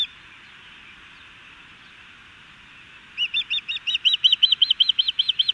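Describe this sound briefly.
Osprey calling.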